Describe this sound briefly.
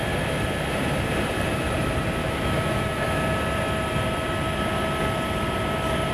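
Helicopter engine and rotor noise heard inside the cabin in flight: a loud, steady rumble with a constant high whine over it.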